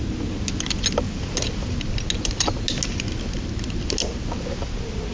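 Metal climbing hardware, carabiners and rappel gear, clinking and clicking while being handled: a run of irregular light clicks, the sharpest about two and a half seconds in and again about three and a half seconds in.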